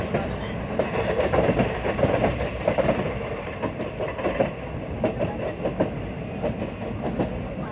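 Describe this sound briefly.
Indian Railways ICF passenger coach running along the track: a steady rumble of wheels on rail with constant rapid clicking and clacking.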